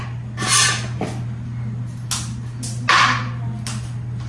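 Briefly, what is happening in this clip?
Kitchen knife chopping broccoli on a cutting board.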